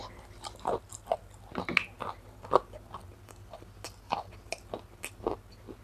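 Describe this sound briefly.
Close-miked biting and chewing of wet clay paste: a run of sharp, irregular crunches, clicks and mouth smacks.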